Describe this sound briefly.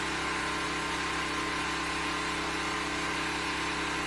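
Engine of a 13-horsepower high-pressure sewer jetter running steadily under load while its hose jets water into a clogged drain.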